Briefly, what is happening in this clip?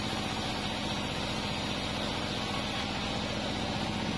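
Sawmill band saw running steadily with a constant mechanical hum and several steady tones, apparently free-running without a cut while the log is positioned.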